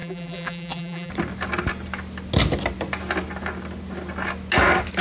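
Fingers working the end pin jack and its nut on a Taylor GS Mini acoustic guitar: scattered small clicks and taps, with a knock about two and a half seconds in and a louder one near the end.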